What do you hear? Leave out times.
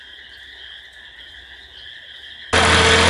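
A faint, steady chorus of calling frogs and insects, high and trilling.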